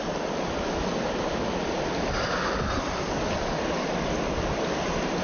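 Creek current flowing steadily, with wind buffeting the microphone; a single sharp click right at the start.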